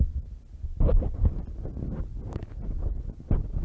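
Low thumps and rustling close to the microphone, with a louder cluster about a second in and a sharp click about three and a half seconds in: handling or movement noise rather than speech.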